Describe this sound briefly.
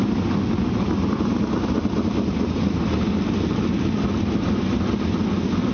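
Vehicle engines running steadily.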